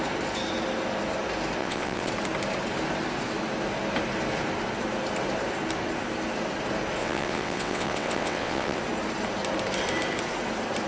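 Factory machinery running with a steady noise and a few faint hum tones, with scattered light clicks.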